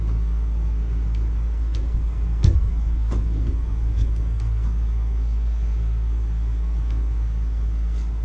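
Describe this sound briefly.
Scattered small clicks and taps of a utility knife and pick tool working seals out of a hydraulic cylinder's steel gland, over a steady low rumble.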